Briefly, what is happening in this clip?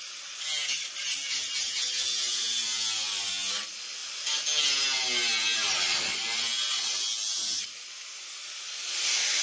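A 4.5-inch angle grinder with a thin aluminum oxide cut-off wheel starts up and cuts through the rusty sheet-steel floor pan of a VW Beetle. It is really loud.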